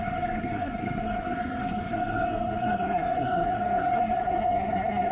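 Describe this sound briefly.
Ranchi Shatabdi Express locomotive's air horn sounding in long, continuous blasts as the train approaches unseen, over a growing rumble of the train.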